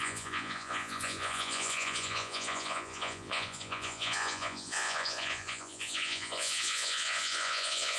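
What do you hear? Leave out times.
Ingredients sizzling and frying in hot oil in a clay pot.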